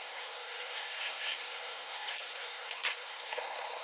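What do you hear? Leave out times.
Scattered sharp clicks and knocks from handling a repaired Packard shutter's metal plate and lever mechanism.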